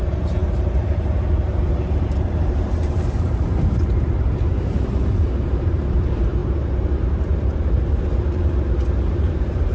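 Road noise inside a car cruising on a motorway: a steady low rumble of tyres and engine heard from the cabin.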